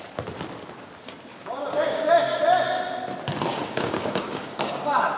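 Futsal ball being kicked and bouncing on a sports-hall floor in sharp thuds, while players shout across the court, one long held shout about one and a half seconds in and more shouts near the end.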